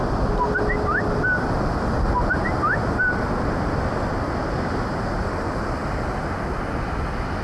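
Wind buffeting the microphone in a steady rumble, with two short bird calls of quick rising chirps in the first few seconds.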